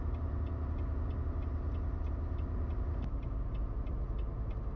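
Steady low rumble of a semi truck's engine and tyres heard from inside the cab while driving, with a faint, regular ticking about four times a second and a single sharp click about three seconds in.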